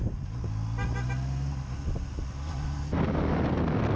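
Motorcycle engine running on the move. About a second in, a horn sounds a quick run of short toots. After about three seconds the sound switches abruptly to a louder rush of wind and engine noise from another ride.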